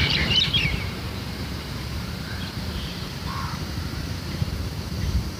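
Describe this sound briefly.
Birds calling in two bouts of short, sharp, high notes.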